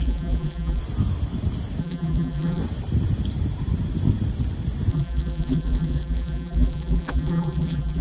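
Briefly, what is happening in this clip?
Steady, high-pitched chorus of night insects in the woods, with a low rumbling noise underneath.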